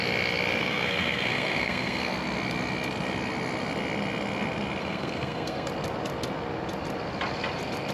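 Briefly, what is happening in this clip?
A steady engine drone in the distance.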